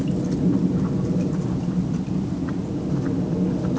Three Pines Rd., Bear Lake, MI, USA - Early Spring Survey
Emma surveys a yard now free of snow but still covered in last fall's leaves. After noticing a fluttering, battered piece of shrink-wrap a few doors down, she sounds the alarm (the entire road is an extension of her yard, especially during the quiet winter). Also chickadees and a plane overhead. Stereo mic (Audio-Technica, AT-822), recorded via Sony MD (MZ-NF810, pre-amp) and Tascam DR-60DmkII.